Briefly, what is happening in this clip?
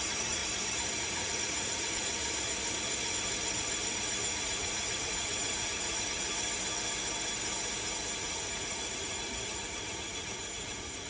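A CNC lathe turning a large phosphor bronze bushing with a carbide insert: a steady cutting noise with high, ringing tones.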